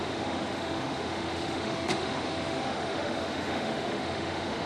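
Steady mechanical hum with several fixed tones, from machinery running in the background, and one sharp click about two seconds in.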